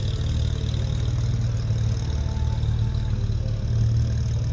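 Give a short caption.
BMW E28 M535i's straight-six engine running steadily at low revs as the car rolls off slowly, with a deep even drone.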